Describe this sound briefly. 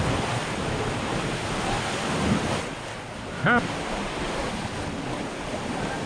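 Small sea waves washing onto a sandy beach, with wind buffeting the microphone.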